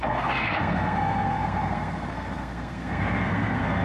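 A car engine starts with a sudden catch and then runs steadily, easing off slightly midway and picking up again toward the end.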